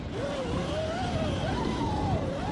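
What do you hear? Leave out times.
Sur-Ron Light Bee electric dirt bike with an EBMX XLB-60 motor, ridden hard on a dirt track, heard from an onboard camera: a motor whine that rises and falls in pitch as the rider works the throttle, over wind rush and a low rumble.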